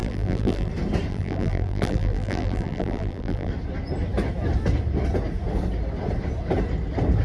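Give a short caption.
A steam-hauled passenger coach rolling along the track: a steady low rumble, with the wheels clicking over the rails at an uneven rhythm, heard from an open coach window.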